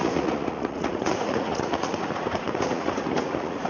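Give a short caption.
Many fireworks going off at once: a dense, continuous crackling and popping of firecrackers and aerial shells.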